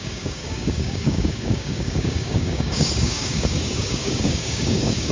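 A diesel city bus running at a stop, a steady low rumble with irregular low knocks. About halfway through, a steady hiss cuts in suddenly and lasts to the end.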